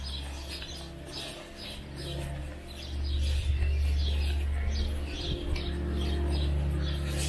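Small songbirds chirping over and over in quick short notes, over a steady low rumble that grows louder about two and a half seconds in.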